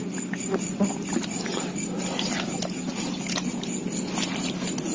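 Scattered light, wet clicks and patters from a pile of freshly caught mullet lying in shallow water in the bottom of a fishing boat, as a hand sorts through the fish.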